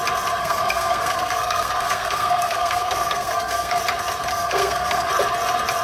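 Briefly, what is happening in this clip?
A homemade Gingery milling machine runs a milling cut, with a steady whine over a fast, even clatter.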